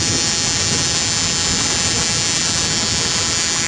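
Ignition coil tester powered by a car battery, firing an NGK Iridium spark plug: the spark jumps the gap over and over, making a steady electrical buzz. The buzz grows louder right at the end.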